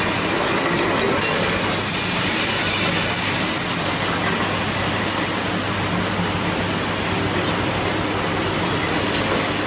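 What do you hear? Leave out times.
Automatic powder-can packaging line running: a rotary can turntable and conveyor moving empty cans, giving a steady mechanical hum and clatter.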